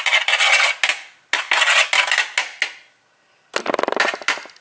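Metal spoon scraping and clicking against a metal springform pan while spreading fish roe, in three bouts of quick scrapes with short pauses between.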